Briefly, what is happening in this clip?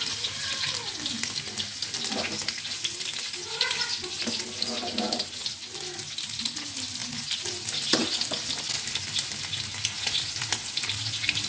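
Flour- and cornstarch-coated chicken thighs shallow-frying in oil in a wok: a steady crackling sizzle, with a few sharp taps along the way.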